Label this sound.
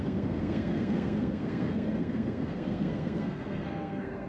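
freight train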